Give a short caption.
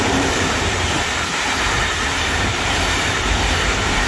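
Intermodal container freight train hauled by two E189 electric locomotives passing close by on the near track.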